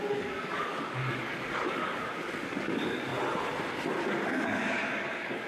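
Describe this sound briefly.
A group of boxers doing a footwork drill on a hall floor: many feet shuffling and stamping in a continuous clatter, with occasional shouts and calls from the squad.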